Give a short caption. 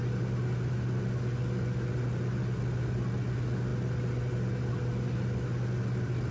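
Steady, loud engine drone inside the cabin of a McDonnell Douglas MD-88 jet airliner, from its rear-mounted Pratt & Whitney JT8D turbofans: a constant low hum with fainter higher tones over an even rushing noise.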